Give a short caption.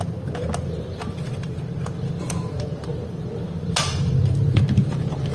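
Tools and metal parts being handled on a workbench.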